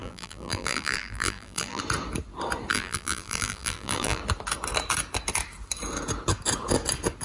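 Small screwdriver with a bent Torx bit scraping crusted deposits out of the seal groove in a Yamaha VMax 1200 brake caliper's bore: a run of irregular small metal scratches and clicks. The crud built up behind the seal is what was pushing the seal against the piston and making it stick.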